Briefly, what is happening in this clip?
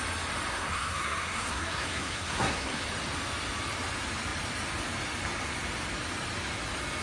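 Large vertical log band saw and its carriage running while sawing timber: steady machine noise with a few sharp knocks.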